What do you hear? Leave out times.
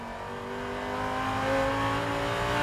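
Lamborghini Gallardo Super Trofeo race car's V10 engine heard from the cockpit through a sequence of corners.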